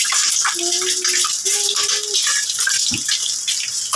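Whole boiled eggs sizzling and crackling in hot oil in a saucepan as they fry, with a light knock about three seconds in.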